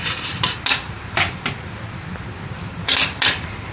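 Metal serving spoon knocking against the dishes as salad is scooped and served onto a ceramic plate: about six separate sharp clinks, with two close together near the end.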